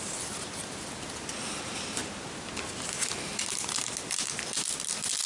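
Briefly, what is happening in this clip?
Foil Yu-Gi-Oh booster pack wrapper crinkling and tearing as it is ripped open by hand.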